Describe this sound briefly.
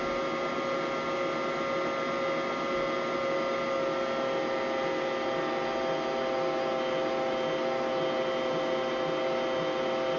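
Bosch Universal Plus stand mixer running steadily with a motor whine as the dough hook kneads a packed bowl of cookie dough.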